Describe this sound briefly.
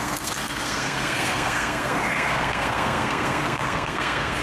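Ice hockey play: skates scraping on the ice and several sharp clacks of sticks and puck, with players' voices calling out.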